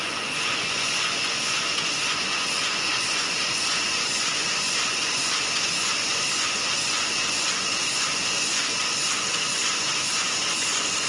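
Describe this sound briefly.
Sheet-fed offset printing press running at speed: a steady mechanical clatter with a fast, even beat and a high whine.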